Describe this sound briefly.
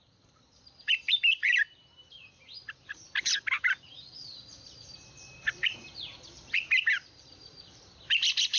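Red-whiskered bulbul singing.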